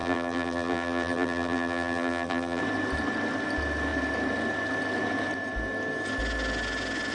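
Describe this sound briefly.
A workshop machine's electric motor running steadily with a constant whine.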